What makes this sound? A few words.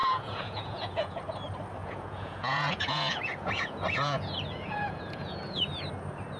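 goose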